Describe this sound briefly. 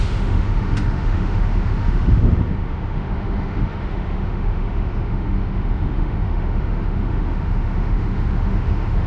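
Heavy diesel engine of a Grove mobile crane running steadily under load while it holds the chiller.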